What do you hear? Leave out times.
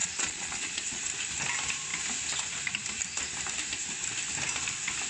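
Automatic hose clamp making machine running: a steady hiss with a dense scatter of small mechanical clicks and clatter, level throughout.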